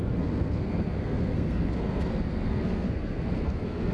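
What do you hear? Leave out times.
Cabin noise heard at the window seat of a Boeing 787-8 rolling along the runway: a steady, loud low rumble from its Rolls-Royce Trent 1000 engines and the ground roll.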